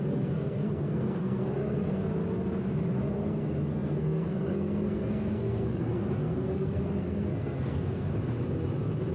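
Several Formula 2 stock car engines running together under racing load, their overlapping notes wavering up and down at a steady level.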